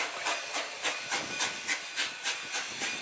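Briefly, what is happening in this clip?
Narrow-gauge Cumbres & Toltec steam locomotive working a long train.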